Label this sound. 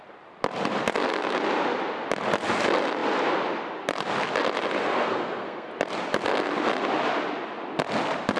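fireworks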